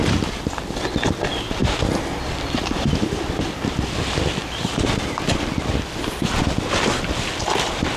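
Footsteps of someone walking along a rocky dirt trail: irregular knocks and scrapes of feet on stone and grit.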